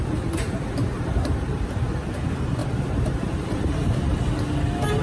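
Steady street-traffic rumble, with the swish and light knocks of a wooden churning stick spun by hand in a metal pot of lassi. A short high-pitched tone sounds near the end.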